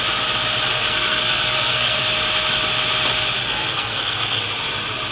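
Hardinge HLV-H super-precision toolroom lathe running at its top spindle speed of 3,000 RPM in high range: a steady hum and whir with a thin whine that dips slightly in pitch after about three and a half seconds.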